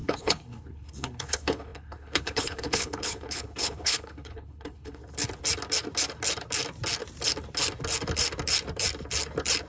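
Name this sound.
ratchet wrench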